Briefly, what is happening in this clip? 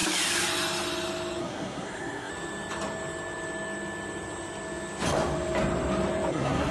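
Bottle blow molding machine running its cycle over a steady hum.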